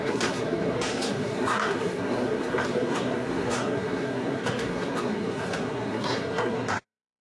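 Steady electrical hum with scattered light metallic clicks and knocks as hoist mounting hardware is handled and worked with a wrench. The sound cuts off abruptly near the end.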